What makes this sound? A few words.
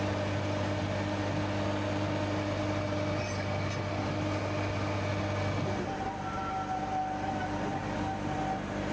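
diesel locomotive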